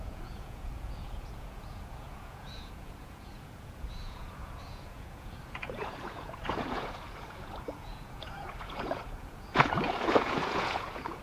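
Water splashing in several short bursts, the loudest about nine and a half seconds in, as a large grass carp thrashes in shallow water at the bank.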